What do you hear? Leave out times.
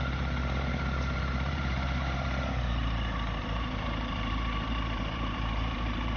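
Single-engine light aircraft's piston engine and propeller running steadily on the ground, heard from some distance.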